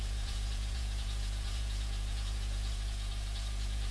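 Steady low electrical mains hum with faint hiss, picked up in the recording between stretches of speech.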